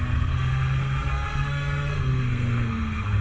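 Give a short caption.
Racing kart's two-stroke engine at full throttle.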